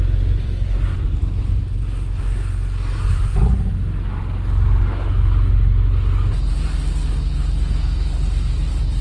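Pressure washer spraying a sodium hypochlorite soft-wash mix onto a wooden fence through a hose wand: a steady hiss of spray hitting the boards over the pressure washer engine's constant low drone. The mix is being applied to kill the algae on the wood.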